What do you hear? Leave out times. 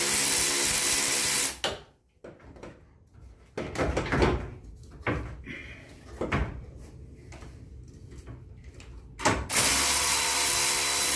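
Power ratchet running in repeated bursts to tighten hose clamps on turbo intercooler piping.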